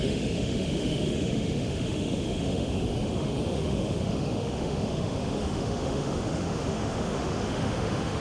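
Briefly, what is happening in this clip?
Ocean surf breaking and washing up the beach in slow swells, under steady wind buffeting the microphone.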